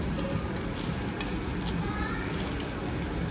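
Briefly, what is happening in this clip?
Beef ribs, pork belly and chicken sizzling on a paper-lined tabletop barbecue griddle: a steady sizzle with faint crackles, and light clicks of metal tongs turning the meat.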